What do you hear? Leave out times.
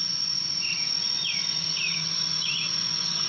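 A steady, high-pitched insect trill.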